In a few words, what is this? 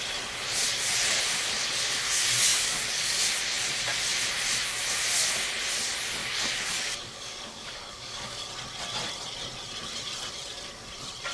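steam locomotive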